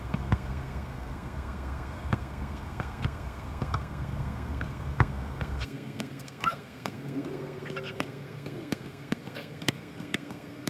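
A basketball bounces on an outdoor court as sharp, regular thuds, over a low rumble that cuts off abruptly about halfway through. In the second half a cat meows a few times with bending, wavering pitch.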